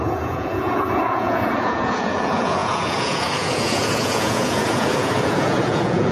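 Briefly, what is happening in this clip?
A formation of KAI T-50B Golden Eagle jets flying past with loud jet engine noise.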